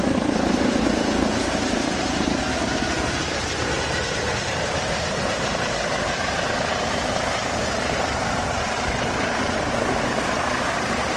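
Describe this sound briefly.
Eurocopter EC135 trauma helicopter's rotor and turbine noise, loud and steady, as it comes down and lands in a field.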